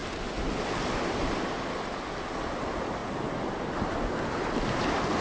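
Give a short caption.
Ocean surf as a background sound bed: waves rushing in and drawing back.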